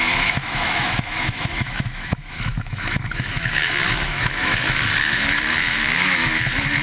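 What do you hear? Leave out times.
Motocross bike engine running hard, its pitch repeatedly rising and falling as the rider opens and closes the throttle through the track, heard through a helmet-mounted camera.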